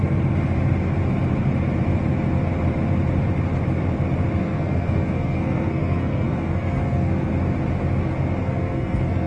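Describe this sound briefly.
Diesel engine of a John Deere tractor running steadily while driving across a field, heard from inside the cab as a constant low drone.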